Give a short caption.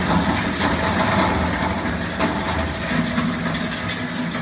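Industrial shredder running.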